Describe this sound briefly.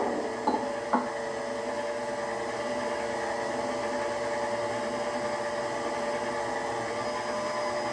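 Electric stand mixer running steadily with a constant whine as it mixes flour, egg and water into pastel dough.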